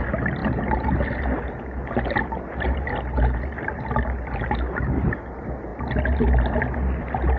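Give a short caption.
Water splashing and churning against an action camera carried by a swimmer kicking with fins, loud and dense with many small splashes.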